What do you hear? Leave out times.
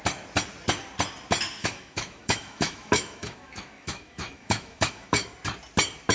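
Wooden pestle pounding papaya salad in a large wooden mortar.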